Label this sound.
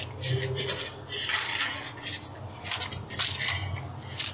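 hula hoop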